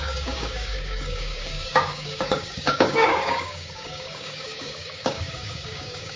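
Chopped onions and green chillies sizzling in oil in a pressure cooker as they fry towards brown, stirred with a metal slotted spatula that scrapes and knocks against the pot a few times, about two and three seconds in and again after five seconds.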